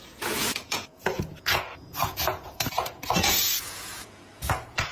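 A kitchen knife chopping vegetables on a wooden chopping board: sharp, irregular knocks one after another. About three seconds in, a brief scraping hiss as chopped vegetables are pushed off a board into a frying pan.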